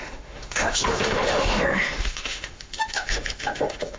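A clamp being fitted onto a plywood frame piece and tightened: a series of light clicks and knocks of metal on wood, quickening into a run of sharp clicks near the end.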